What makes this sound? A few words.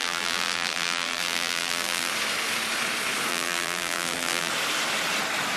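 ambient noise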